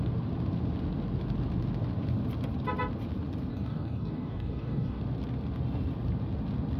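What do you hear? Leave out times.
Steady low rumble of a car driving on a wet road in light rain, heard from inside the cabin: road and tyre noise with rain on the car.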